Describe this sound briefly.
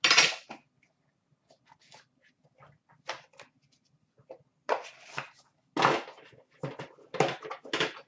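Plastic shrink wrap crinkling and tearing, with cardboard and packaging handling, as a sealed hockey card box is unwrapped and opened.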